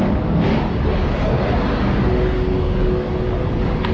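Loud street traffic noise: a motor vehicle engine running close by, with a steady hum joining about halfway through.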